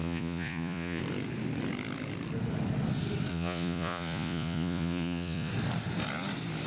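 Supermoto motorcycle engines running hard on the track and revving up and down, with a loud, steady engine sound throughout.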